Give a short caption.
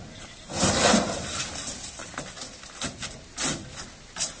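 Hollow concrete blocks being handled and stacked.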